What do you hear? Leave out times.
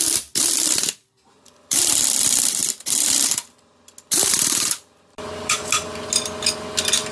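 Socket ratchet wrench clicking in five short runs as nuts are run down on the cylinder head of a Yanmar S13 CE engine.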